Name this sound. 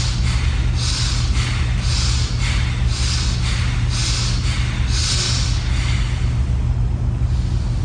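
breathing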